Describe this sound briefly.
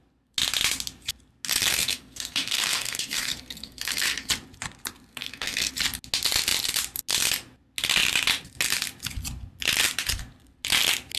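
Dried clay figures with a glossy hardened coating bent and pressed by hand, the coating cracking and crunching in dense runs of crackles.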